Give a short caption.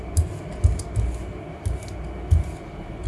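Hand brayer rolled back and forth over a gel printing plate to spread paint.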